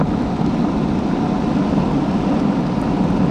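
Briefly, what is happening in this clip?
Longboard wheels rolling over pavement.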